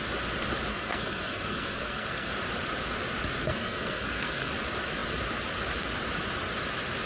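Steady rushing of a forest stream, with a few light clicks scattered through it.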